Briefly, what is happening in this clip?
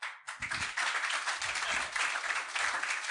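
Audience applauding.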